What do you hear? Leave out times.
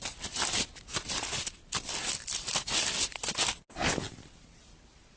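Packaging being torn open and crinkled by hand.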